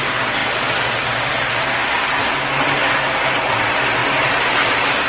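Tomix N-gauge KiHa 58 series model train running steadily around the track loop: an even whir of its motor and wheels on the rails, with a faint low hum.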